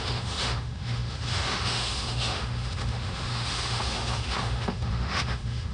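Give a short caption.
A sponge soaked in foamy cleanser paste is squeezed and kneaded by gloved hands, making wet squelching and the crackle of foam bubbles. The sound comes in swells.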